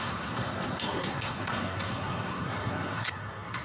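Hands brushing and slapping together to knock off potting soil: a quick, irregular run of short slaps and taps, ending with a louder tap about three seconds in.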